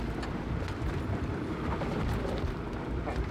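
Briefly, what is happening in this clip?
Steady wind and sea noise on an open fishing boat, with a few sharp knocks as a yellowfin tuna is brought onto the deck.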